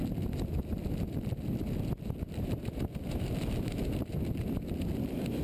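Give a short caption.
Loud, steady wind rumble buffeting the microphone of a camera during a descent under an open parachute canopy.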